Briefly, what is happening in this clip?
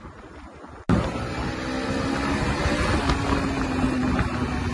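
Wind rushing on the microphone.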